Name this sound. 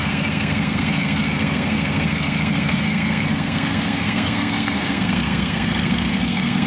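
motorcycle engine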